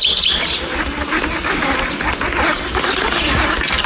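A bird chirping briefly at the start over a steady high-pitched insect drone, with a few faint clicks near the end.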